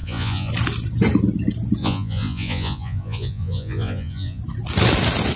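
Rustling, crinkling and scattered light clicks of hands working through nesting material and plastic sacking while picking up duck eggs, with a denser rustle near the end.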